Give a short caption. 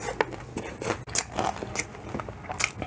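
Close-miked biting and chewing of crispy spicy fried chicken: irregular crunching and crackling of the fried breading.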